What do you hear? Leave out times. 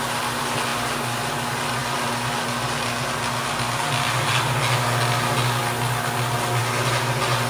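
Electric floor machine running steadily, its motor humming as the pad scrubs a wet terrazzo floor to strip off the old wax.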